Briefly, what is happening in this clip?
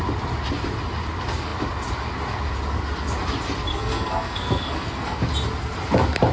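Tobu Tojo Line electric train running at speed, heard from inside the front car: a steady rumble of wheels on the rails with scattered clacks and knocks from the track.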